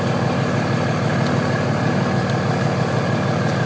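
Cummins 5.9-litre inline-six turbo diesel in a 2004 Dodge Ram 3500 idling steadily, heard from inside the cab.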